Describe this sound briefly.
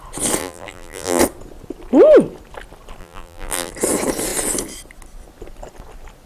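Close-miked slurping and chewing of spicy seafood knife-cut noodles (kalguksu), in a series of separate slurps.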